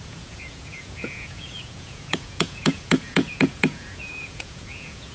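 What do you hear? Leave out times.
Hammer striking the tops of wooden stakes, driving them into sandy ground: several runs of sharp knocks.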